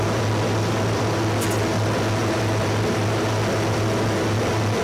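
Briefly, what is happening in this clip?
Steady, loud drone of heavy factory machinery: a strong low hum with a few steady tones over an even rushing noise, unchanging throughout.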